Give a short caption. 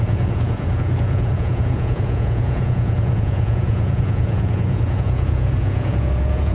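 A semi truck's diesel engine running steadily while the truck is under way, heard from inside the cab as a deep, constant drone with road noise.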